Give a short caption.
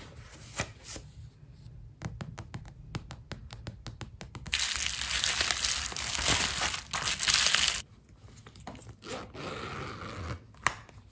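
Hands handling small objects: scattered light taps and clicks.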